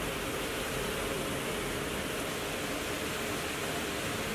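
Water cascading down a stepped fountain wall, a steady rushing splash.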